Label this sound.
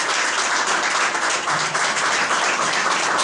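applause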